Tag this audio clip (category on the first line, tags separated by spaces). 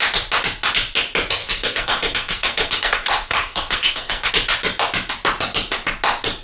Sound effects > Human sounds and actions
Applaud Applauding Applause AV2 clap clapping FR-AV2 individual indoor NT5 person Rode solo Solo-crowd Tascam XY